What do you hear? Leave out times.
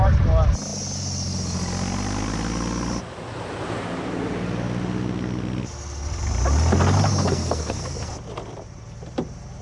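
Engine of a tracked Bombi snow vehicle running as it tows a Jeep through snow on a rope. It is heard in a string of short clips that cut off suddenly, the loudness jumping at each cut.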